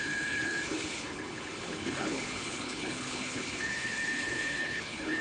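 MakerBot 3D printer printing: its motors whine in steady held tones as the print head moves, one tone through the first second, another from about four seconds in and a slightly higher one just after, over a steady machine noise.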